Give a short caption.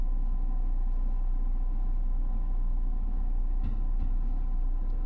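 Electric commuter train running, heard from its front cab: a steady low rumble of wheels and traction motors as it pulls away from a station.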